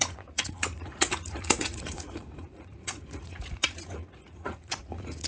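Shells of cooked shrimp being peeled and cracked apart by hand close to the microphone, along with eating sounds: a run of small, irregular crackles and clicks.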